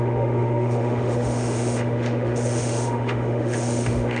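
Soft swishes of yarn being drawn through knitted fabric as a seam is backstitched with a yarn needle, a few strokes in the middle, over a steady low hum.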